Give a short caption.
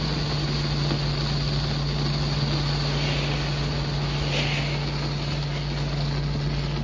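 Small engine of a tracked mini dumper running steadily.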